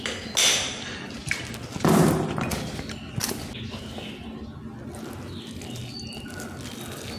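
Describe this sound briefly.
Close-miked eating sounds of a man eating pork and rice with his hand: chewing and wet mouth clicks.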